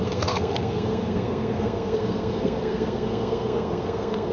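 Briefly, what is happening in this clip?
Honeybees buzzing steadily around an open hive, a continuous hum.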